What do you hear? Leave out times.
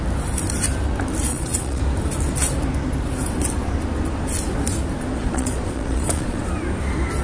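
Small onions being peeled and cut against a boti's curved blade.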